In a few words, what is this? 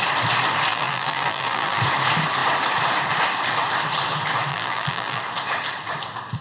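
applause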